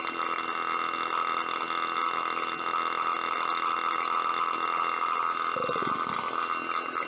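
Water boiling in a beaker inside an evacuated vacuum chamber, bubbling and gurgling over a steady hum. The reduced pressure has lowered water's boiling point. A deeper gurgle comes about five and a half seconds in.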